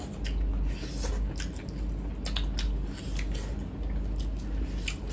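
Close-miked wet chewing and mouth smacks of people eating mutton curry with rice, as scattered soft clicks over a low hum.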